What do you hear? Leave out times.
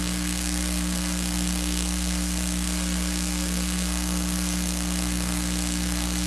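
Steady electrical mains hum with faint hiss on an otherwise silent soundtrack, broken by a few faint clicks.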